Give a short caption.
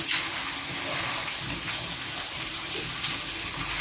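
Garlic cloves being peeled by hand: a few soft clicks and crackles of papery skin over a faint, steady hiss.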